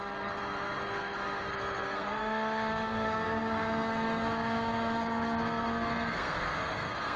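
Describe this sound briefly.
Two-stroke scooter engine with a Stage6 Racing High End cylinder kit, on a Baotian Falcon 50R, accelerating hard.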